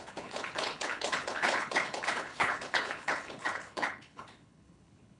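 A small audience applauding: a few dozen hands clapping, building up and then thinning out before stopping about four and a half seconds in.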